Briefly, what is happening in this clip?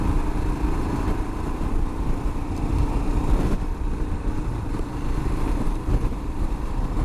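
Motorcycle engine running steadily while riding through city traffic, with a heavy low rumble of wind on the microphone.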